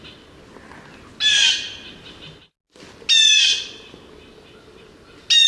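Blue jay calling: four loud calls, the first weaker than the others and the last two in quick succession near the end.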